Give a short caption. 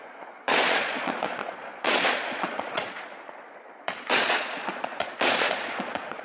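Fox Fireworks Premium Willow 25-shot consumer fireworks cake firing its shots in sequence.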